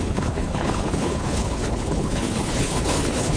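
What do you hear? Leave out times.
Wind buffeting the microphone over a loud, steady low rumble, with a thin steady tone held throughout.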